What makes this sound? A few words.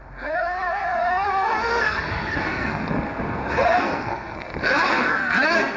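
RC nitro engine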